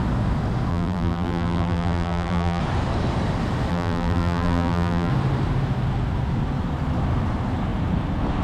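Steady road traffic noise: motor vehicles running along a busy city road, with a constant low rumble.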